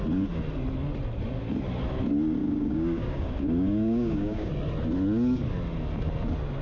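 Single-cylinder two-stroke engine of a 2022 GasGas MC250 motocross bike revving up and falling back several times as it is ridden, then holding a lower, steadier note near the end.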